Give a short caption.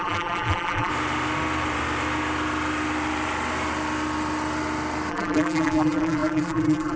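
Gradall excavator's engine running steadily while the machine digs and swings.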